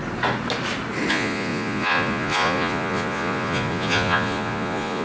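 Light, irregular metallic clicks from a bicycle's front disc brake caliper being centred with a hex key on its mounting bolts: about seven ticks, the two loudest near the middle.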